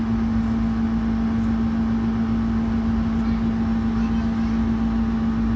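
A steady low hum with a faint even background hiss, holding one level throughout; no distinct event stands out.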